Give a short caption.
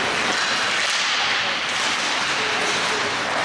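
Steady noisy hockey-rink sound during a youth ice hockey game, with a few sharp knocks and slaps from sticks and puck.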